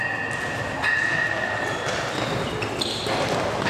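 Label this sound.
sneakers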